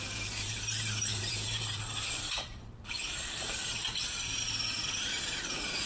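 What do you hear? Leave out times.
Radio-controlled Carnage prerunner truck driving and drifting on pavement: a high-pitched electric motor and gear whine that rises and falls with the throttle.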